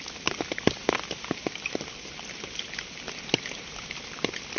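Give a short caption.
Rain falling steadily: an even hiss with many separate drops tapping sharply on a surface.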